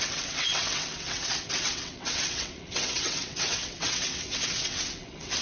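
Aluminium foil crinkling and rustling as it is folded and pressed over food containers, an irregular crackle with small clicks.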